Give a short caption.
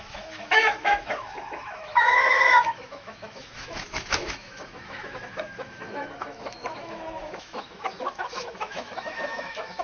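Chickens of Pakistani and Thai game-fowl breeds clucking.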